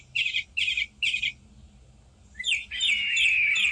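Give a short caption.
Small songbirds chirping in quick, rapid trains of short chirps.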